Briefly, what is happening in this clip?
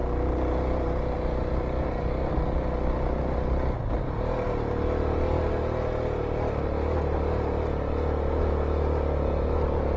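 Kawasaki KLX dual-sport motorcycle's single-cylinder four-stroke engine running under way.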